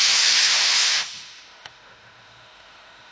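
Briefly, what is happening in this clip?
Model rocket motor firing at liftoff.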